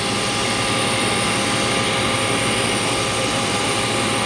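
Steady jet whine from a Boeing 737 airliner on the apron: an even rushing roar with several thin, high, steady tones over it.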